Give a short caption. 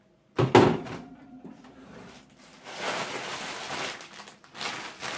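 Freezer being emptied by hand: plastic bags and packaging rustling in stretches, with intermittent knocks of items and freezer drawers.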